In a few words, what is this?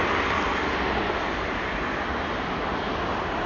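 jet airliner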